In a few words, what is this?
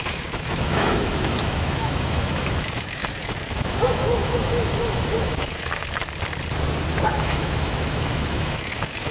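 fishing reel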